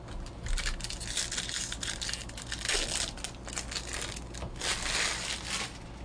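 Foil trading-card pack wrappers being torn open and crumpled, a run of crinkling and tearing that dies down about five and a half seconds in.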